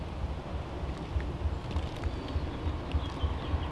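Wind rumbling on the microphone, steady and low, with a few faint ticks as a gloved hand scoops compost and larvae.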